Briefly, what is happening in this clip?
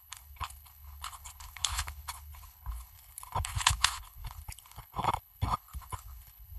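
Flat 2x4x6 cuboid twisty puzzle being turned by hand.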